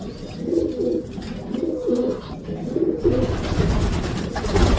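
Racing pigeons cooing in the loft: a string of low, wavering coos through the first three seconds, with a low rumble in the second half.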